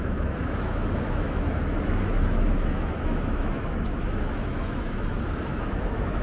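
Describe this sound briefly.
City street traffic.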